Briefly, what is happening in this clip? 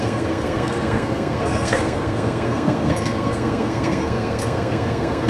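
French Bulldog puppies, nearly seven weeks old, playing: faint scuffling and snuffling with a few small clicks and taps, over a steady background hum.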